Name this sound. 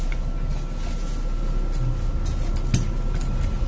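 compressed air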